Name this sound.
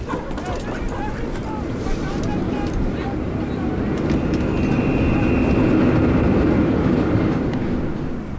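train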